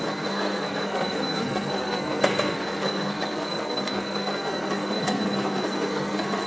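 Automatic bottle labeling machine running: a steady whir of motors and conveyor with a constant high whine and a low hum. Two sharp clicks, about two and a half seconds apart.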